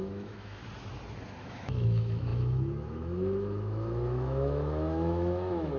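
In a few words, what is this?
car engine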